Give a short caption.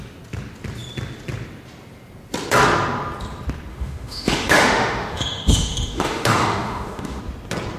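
Squash ball rally.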